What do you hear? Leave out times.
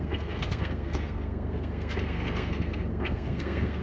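Sailboat's inboard engine running with a steady low drone, with scattered knocks and rattles over it.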